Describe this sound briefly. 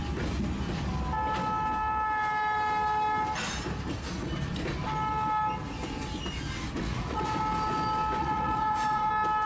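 Diesel freight locomotives rumbling past at slow speed, with wheels clicking over the rail joints.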